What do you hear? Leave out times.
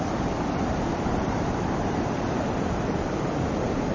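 Mountain river rushing over boulders and rapids: a steady, unbroken roar of water.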